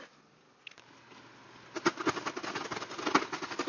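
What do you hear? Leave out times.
Carbon steel knife blades sawing through thick twisted natural-fibre rope: rapid, crunchy, fibrous rasping and snapping strokes.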